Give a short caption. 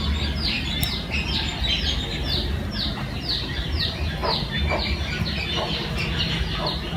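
Birds calling.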